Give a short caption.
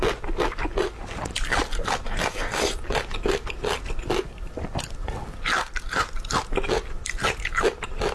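Eating luosifen rice noodle soup: slurping noodles and chewing, with irregular crunching and wet mouth clicks from the toppings.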